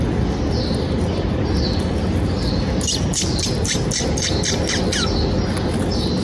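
A quick run of about nine sharp, high chirps, each falling in pitch, about four a second, over a steady low background noise, with fainter single chirps about once a second.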